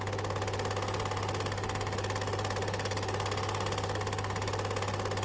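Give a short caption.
Steady running whirr and hum of a film projector's motor and mechanism.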